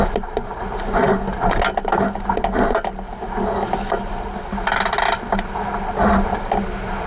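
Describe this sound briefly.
49er skiff sailing fast through chop: water rushing along the hull, with repeated sharp slaps and splashes as it hits the waves and a steady low hum underneath.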